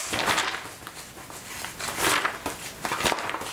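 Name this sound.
magazine pages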